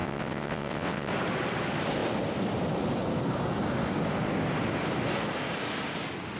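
Ocean surf breaking close by and foam washing up the sand: a steady rush of water.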